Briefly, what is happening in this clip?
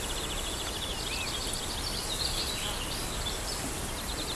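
Country ambience with a steady hiss and birds.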